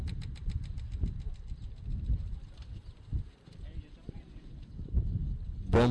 placetellers walk bratislava :: kamenne namestie - placetellers walk :: namestie snp
about 20 people on their way...
abstract:
short discussion about where to go :: so, heading to kamenne namestie, which is identified as "kamideme namestie" - "where do we go square" :: some street merchants on the way :: all the best for your health! :: sounds of the traffic light